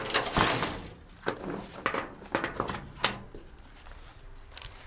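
Metal clunks and knocks from handling the sheet-metal body of an old Mack B61 diesel truck, its hood, latches or cab door. The clunks are loudest in the first second, with a few more spaced over the next three seconds.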